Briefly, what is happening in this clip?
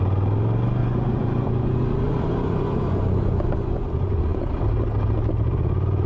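Ducati motorcycle's engine running under load on a gravel track.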